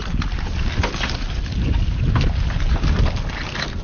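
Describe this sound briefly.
Wind buffeting the microphone as a steady low rumble, with scattered light knocks and clicks.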